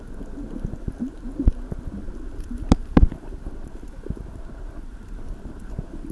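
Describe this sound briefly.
Muffled underwater sound picked up by a camera submerged in the sea: a low, steady water rumble with a faint hum. About ten sharp clicks and knocks break through it, several in quick pairs.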